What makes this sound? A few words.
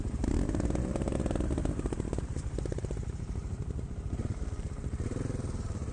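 motorcycle engine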